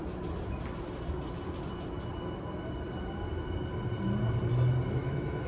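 Tokyu 5050 series train heard from inside the car as it pulls away: the Hitachi IGBT-VVVF inverter and traction motors give a thin electric whine that rises in pitch as the train accelerates, over a steady running rumble. A sharp click comes right at the start.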